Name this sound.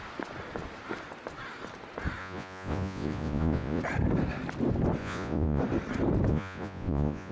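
footsteps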